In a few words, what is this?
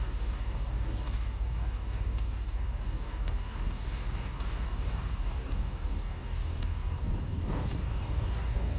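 vehicle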